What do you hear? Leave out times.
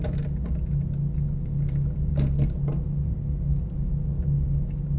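Wet squelches and scattered soft clicks as hands pull apart a raw squid's tentacles and body in a stainless-steel sink.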